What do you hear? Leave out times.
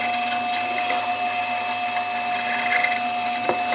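Drill press motor running steadily.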